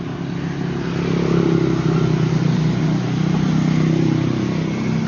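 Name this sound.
motor vehicle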